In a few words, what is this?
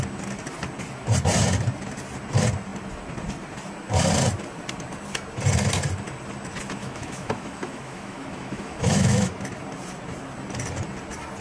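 sewing machine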